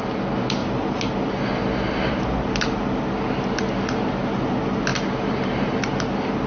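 Scattered small clicks and taps as a plastic coin capsule and its cardboard packaging are handled, about a dozen over several seconds, irregularly spaced, over a steady low hum.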